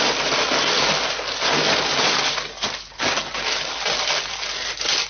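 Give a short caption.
Plastic packaging crinkling and rustling irregularly as it is handled and unwrapped.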